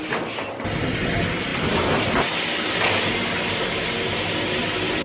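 Shower running: a steady hiss of water spraying, which cuts off suddenly near the end.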